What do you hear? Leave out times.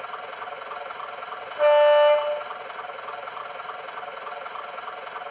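The sound decoder of a model GWR diesel railcar plays through its small onboard speaker.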